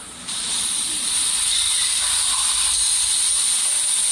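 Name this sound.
hiss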